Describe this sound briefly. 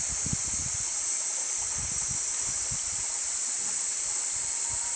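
Evening outdoor ambience: a steady high-pitched chorus of insects over a faint wash of running water.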